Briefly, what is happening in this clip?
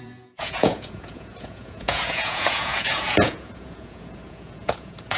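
A handful of sharp knocks and taps on a hard surface, irregularly spaced.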